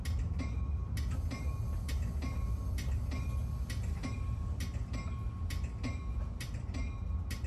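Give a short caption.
Caltrain commuter train running along the track, heard from inside the passenger car.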